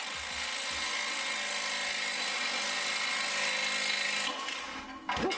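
A power tool runs steadily for about four and a half seconds, driving the press screw of a ball joint separator on a car's front lower ball joint, then stops abruptly. A sharp knock follows near the end.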